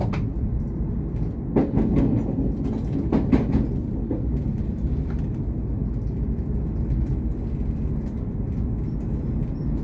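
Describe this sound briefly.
V/Line VLocity diesel railcar running along the line, heard from the driver's cab: a steady rumble of engine and wheels on rail.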